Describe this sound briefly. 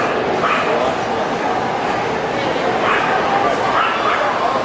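Dogs barking in a series of short barks over a steady background of crowd chatter.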